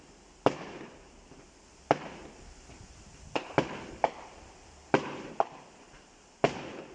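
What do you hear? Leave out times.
Aerial fireworks bursting.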